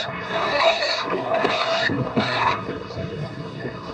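Indistinct speech, mostly in the first three seconds, then quieter.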